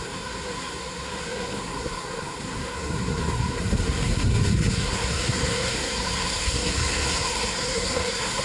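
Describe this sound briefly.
HK 250 quadcopter's electric motors and propellers whining as it hovers. The pitch wavers.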